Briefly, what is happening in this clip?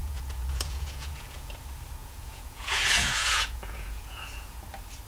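A plastic DVD case being handled: faint clicks and rubbing.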